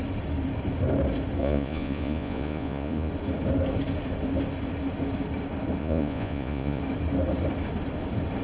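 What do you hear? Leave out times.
Diesel suburban railcar running at speed, heard from the front of the train: a steady low rumble and engine drone, with scattered clicks from the wheels over the track.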